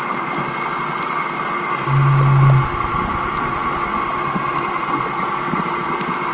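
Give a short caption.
Underwater sound picked up by a camera on the seabed: a steady engine-like hum with a few held tones, likely a boat's motor carried through the water, with faint scattered clicks.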